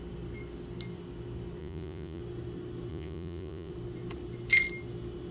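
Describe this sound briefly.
Ice cube clinking against the inside of a small ceramic water bowl as a cat paws at it: a few faint clinks.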